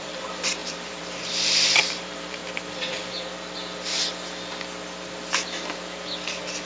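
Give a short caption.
Steady low electrical hum.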